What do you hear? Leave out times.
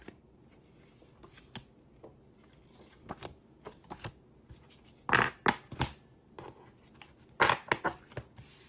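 Sheets of paper (printed colouring pages) being handled and laid down on a desk: scattered short rustles, slides and light taps.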